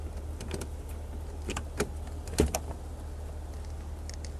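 A few light clicks and knocks as a car battery and its plastic terminal cover are handled, the sharpest about two and a half seconds in, over a steady low hum.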